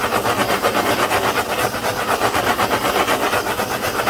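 Motorised tumbler cup turner running, its spinning shafts and bearings making a steady, fast, even rattle over a low hum, with the hiss of a handheld torch's flame.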